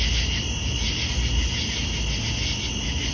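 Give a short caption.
Night insects, crickets or similar, trilling steadily in a high, pulsing chorus, over a low rumble.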